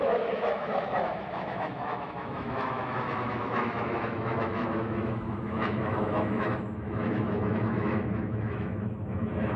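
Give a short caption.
Jet aircraft flying overhead.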